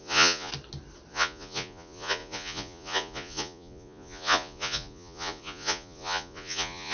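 Tarot cards being dealt one by one off the deck and laid down on a hard tabletop: a quick, irregular run of light snaps and taps, a few every second.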